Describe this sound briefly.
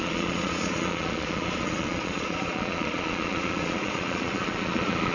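Sawmill band saw running and cutting slowly through a block of very hard acacia wood, a steady, unbroken machine drone.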